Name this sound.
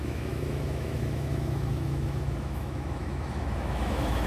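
engine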